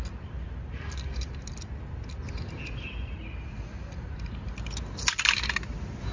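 Light clicks and clinks of die-cast toy cars being handled, the loudest cluster about five seconds in, over a steady low rumble.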